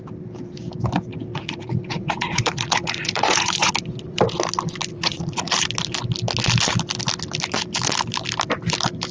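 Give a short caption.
Plastic wrap on a cardboard card box being slit and peeled, with scattered crinkles, scrapes and clicks.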